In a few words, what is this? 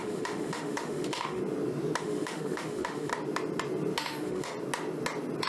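hammer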